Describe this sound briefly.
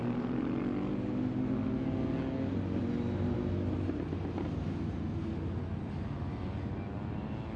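Motorcycle engines running on a race circuit during a parade lap.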